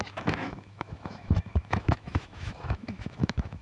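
A string of irregular knocks, scuffs and dull thumps, unevenly spaced, with the heaviest thumps about one and a half seconds in and again near the end.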